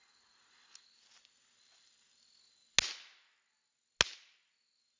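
Two Duck firecrackers set in a pumpkin going off, two sharp bangs about a second apart. They leave the shell whole, and the speaker thinks the pressure is venting out the front and back of the crackers.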